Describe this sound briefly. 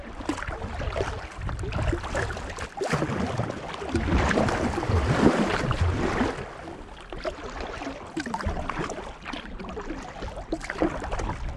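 Water splashing and rushing around a kayak's hull as it runs a shallow riffle, swelling and fading unevenly.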